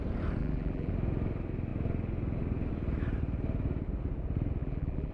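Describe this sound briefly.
TVS Apache RTR 200 motorcycle's single-cylinder engine running steadily while the bike slows down on the road.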